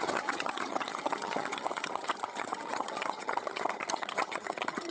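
A small crowd applauding, the separate claps of many hands heard individually.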